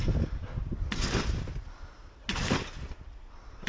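A rider bouncing on a trampoline with a trick scooter: four landings, about one and a quarter seconds apart, each a sharp impact on the mat.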